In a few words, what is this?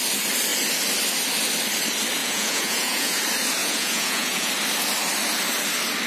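road traffic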